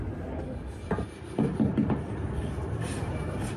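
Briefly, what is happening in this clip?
Repeated thuds.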